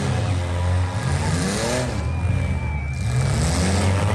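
Demolition derby car engines running loud and rough, revving up and down in rising and falling sweeps over a steady low drone.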